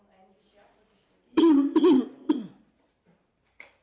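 A man coughing three times in quick succession, loud and close to the microphone.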